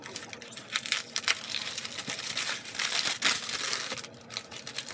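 Brown kraft paper wrapping crinkling as a hand crumples and unwraps it, a dense, irregular crackle that builds about a second in and is loudest past the middle, with a short lull near the end.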